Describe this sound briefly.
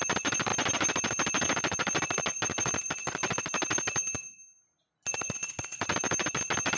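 Brass puja hand bell (ghanti) rung rapidly and continuously during the offering.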